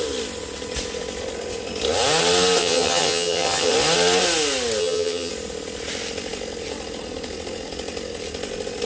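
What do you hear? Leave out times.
Two-stroke chainsaw idling steadily.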